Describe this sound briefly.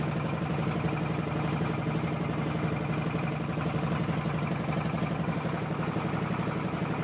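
Single-cylinder horizontal diesel engine running steadily at idle as it warms up.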